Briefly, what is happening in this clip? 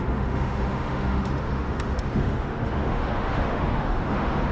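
Street traffic with wind rumble over the microphone as the e-bike rides along a city street: a steady low rumble with cars passing.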